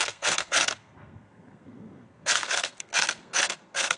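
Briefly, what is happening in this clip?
LCT LTS AK-pattern airsoft electric rifle firing 0.25 g BBs in single-shot mode, each shot a short sharp crack.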